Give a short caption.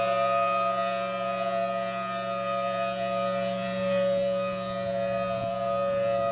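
Federal Signal Thunderbolt 1000AT rotating outdoor warning siren sounding a steady alert tone: a two-note chord from its 5/6 port ratio, loud, swelling and fading as the horn turns.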